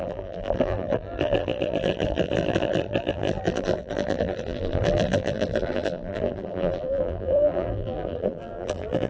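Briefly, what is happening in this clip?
Airsoft gunfire: rapid full-auto strings of shots, burst after burst, some close and loud.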